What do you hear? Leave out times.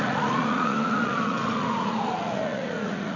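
Fire apparatus sirens: a siren rising and falling in pitch over a low diesel engine rumble as the fire engine passes.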